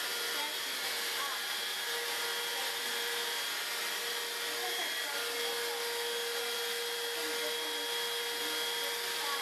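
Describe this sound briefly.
Dibea F6 cordless stick vacuum switched on with a click.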